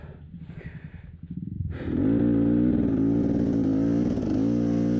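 Enduro motorcycle engine ticking over lower at first, then revving hard about two seconds in and held at high revs with a wavering pitch as the bike fights for grip on a slippery trail climb.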